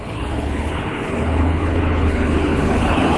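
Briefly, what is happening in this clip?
A motor vehicle running close by in street traffic.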